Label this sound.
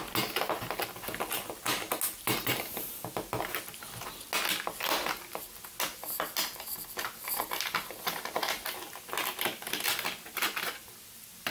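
screwdriver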